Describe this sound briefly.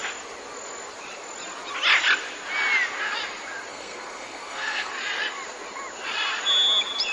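Several wild birds calling over a steady faint background hiss.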